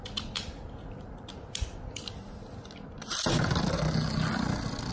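A few faint plastic clicks as a Wild Wyvern Beyblade top is set in its launcher, then about three seconds in a sudden loud launch, and the top spinning on the plastic stadium floor with a steady whir.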